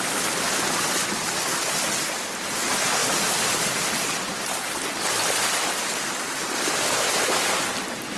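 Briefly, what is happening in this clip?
Water rushing along a sailboat's hull at the bow as it motors through calm sea.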